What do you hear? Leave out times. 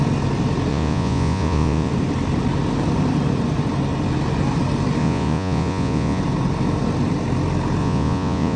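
A JCB 3DX backhoe loader's four-cylinder diesel engine running at a steady, even pitch while the backhoe arm works.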